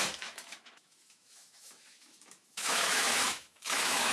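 Flat-pack cardboard packaging being pulled apart and scraped as the boards come out of the box. It starts with a loud rustling scrape, then quieter rustles and small knocks, then two more loud scrapes near the end before the sound cuts off abruptly.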